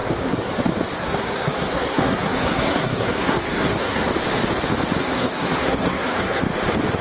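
Wind buffeting the microphone in irregular low gusts over the steady wash of Lake Michigan surf breaking on the shore.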